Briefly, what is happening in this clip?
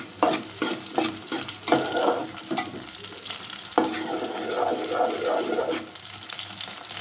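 Shrimp frying in hot oil in an aluminium pot: a steady sizzle with scattered pops.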